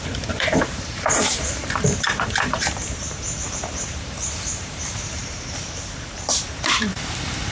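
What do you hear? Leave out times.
Scattered light clicks and taps from cooking at an iron wok over a small wood fire.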